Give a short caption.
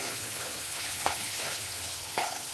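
Boiled fusilli pasta and chopped vegetables sizzling in hot oil in a frying pan while being stirred and tossed with a spatula. A steady sizzle runs under irregular scrapes and knocks of the spatula against the pan.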